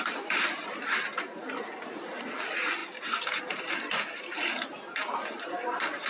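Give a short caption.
Paper being handled and cut while a box is made: irregular rustles and clicks, with faint speech underneath.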